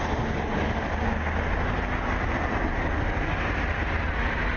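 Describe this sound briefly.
Steady road-traffic noise: vehicle engines and tyres rumbling past without a break.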